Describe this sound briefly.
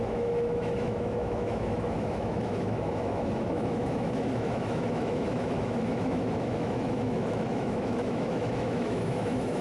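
Shintetsu electric train climbing a steep grade, heard from inside the car: steady running noise of wheels on rail under a held whine from the traction motors, working hard on the climb.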